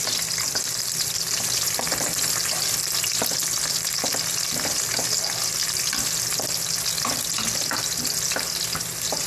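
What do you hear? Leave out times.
Sliced garlic frying in hot oil in an aluminium pressure-cooker pot, with a steady sizzle, while a wooden spoon stirs it and clicks against the pot.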